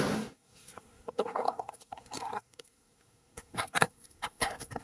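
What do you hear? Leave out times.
Induction cooktop heating a stainless steel pot: a steady hum with a loud rushing hiss that cuts off suddenly. It is framed by scattered clicks and clatter of lids and containers.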